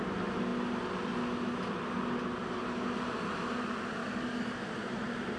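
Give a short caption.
Large diesel farm machines driving past: a Fendt 1050 tractor pulling a grain wagon and a New Holland CR10.90 tracked combine, a steady loud engine drone.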